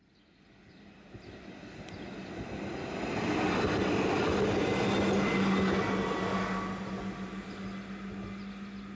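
Tatra KT4D tram passing by on its track, growing louder as it approaches, loudest about three and a half to five and a half seconds in, then fading as it moves away. A steady low hum runs under the rolling noise.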